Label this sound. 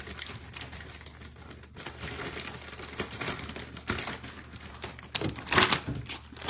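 plastic wrapper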